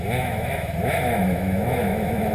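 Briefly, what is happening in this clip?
Motocross dirt bike engines revving up and down as the bikes ride the track.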